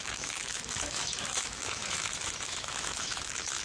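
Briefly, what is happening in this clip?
Plastic courier mailer bag crinkling and crackling as hands peel its packing tape and pull the bag open.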